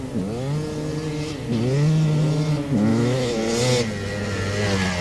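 Distant dirt bike engine, heard faintly. Its pitch climbs and then drops sharply several times as the rider works the throttle and gears, and it grows slowly louder as the bike comes closer.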